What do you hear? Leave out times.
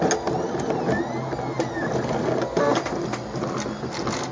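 3D printer running a print, its frame rattling away as the print head moves, with many small clicks and faint whines from the stepper motors rising and falling in pitch.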